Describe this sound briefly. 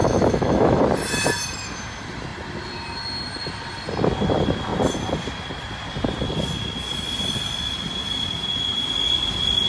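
CN freight train's gondola cars rolling past.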